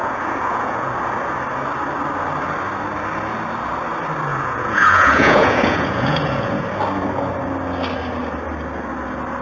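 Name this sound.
car crash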